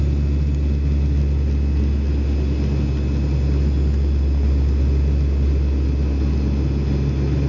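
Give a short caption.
Cabin noise of an ATR twin turboprop climbing after takeoff: a loud, steady low propeller hum with engine tones above it, heard from a seat beside the engine.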